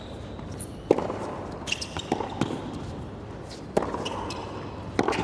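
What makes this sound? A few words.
tennis ball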